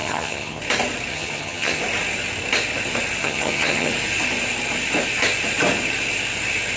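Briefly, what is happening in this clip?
Freehub ratchet of a freshly fitted Sagmit Evo 3 rear hub buzzing as the rear wheel spins and the cranks are turned by hand.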